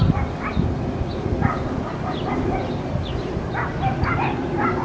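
Dogs yapping and yipping in short, sharp calls that come faster near the end.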